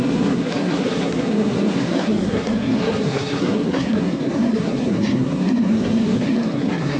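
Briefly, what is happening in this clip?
Sea-Doo personal watercraft engine idling with a steady low hum, under a constant wash of water and wind noise.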